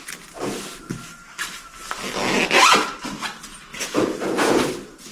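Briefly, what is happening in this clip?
A zipper on a fabric travel bag being pulled in several separate rasping strokes while clothes are packed.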